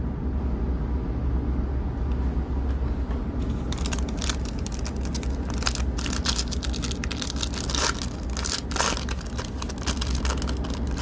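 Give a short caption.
Shiny foil Bowman Chrome trading-card pack wrapper being torn open and crinkled by hand.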